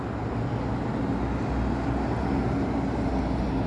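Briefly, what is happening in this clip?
Highway traffic passing: buses, cars and trucks running by with a steady engine and tyre hum.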